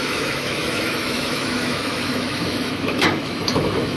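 Steady, muffled running noise of an automatic circular seam welding machine inside its closed enclosure, with a sharp click about three seconds in and a couple of lighter clicks as the enclosure door's latch handle is worked.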